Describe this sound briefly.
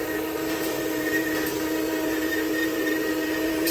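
Spindle of a 4-axis CNC wood router running at high speed while a fine carving bit cuts a wooden bust: a steady whine of held tones over cutting hiss.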